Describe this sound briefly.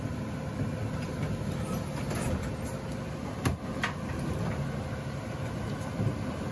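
Mack LR rear-loader garbage truck running steadily, with frequent irregular knocks and clanks over the engine sound.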